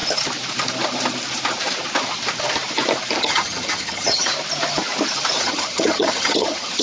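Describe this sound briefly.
Metal engine parts being handled during a teardown: a side cover, a gear and steel bolts clink and knock against each other and the bench.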